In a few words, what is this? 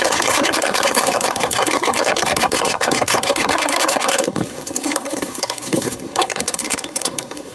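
ratchet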